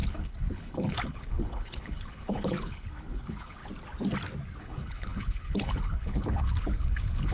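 A small boat on the water: irregular knocks and splashes over a low rumble.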